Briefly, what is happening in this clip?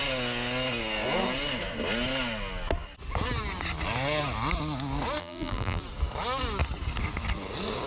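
Yamaha dirt bike engine revved in short, repeated throttle blips, its pitch rising and falling again and again.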